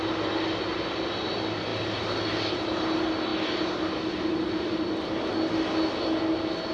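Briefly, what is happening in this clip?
Boeing 747-400's four turbofan engines whining steadily at taxi power.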